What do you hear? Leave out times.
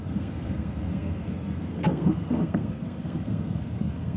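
Steady low rumble of a car driving, heard from inside the cabin.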